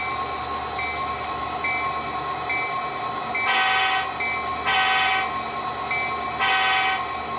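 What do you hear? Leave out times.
Onboard sound of Athearn RTR SD40N model diesel locomotives.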